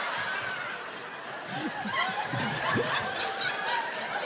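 Theatre audience laughing; the laughter thins out about a second in, then picks up again with many scattered laughs.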